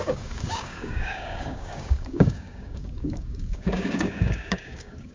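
Handling noises on a fibreglass boat deck: scattered knocks and scrapes as a caught black sea bass is carried to a cooler. One sharp knock comes about two and a half seconds in.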